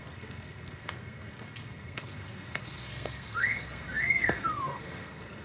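Two-note wolf whistle: a short rising note, then a longer note that rises and falls. It sounds over a steady background hiss with a few faint clicks.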